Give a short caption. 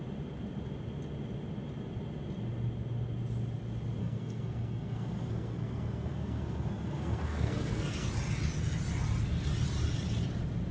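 Automatic car wash machinery heard from inside the car: a steady low droning rumble with a thin high whine.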